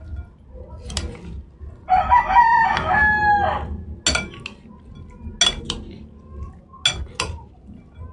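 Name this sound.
spoon, rooster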